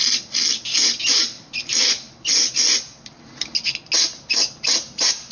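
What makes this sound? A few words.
aerosol spray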